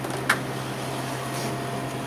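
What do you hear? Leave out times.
Steel ball clattering through a wooden Rube Goldberg machine.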